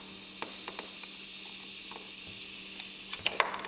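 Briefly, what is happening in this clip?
Butane soldering iron (Weller Portasol) hissing steadily as a diode is desoldered from a circuit board, with a few light clicks of the iron tip and metal tweezers against the board.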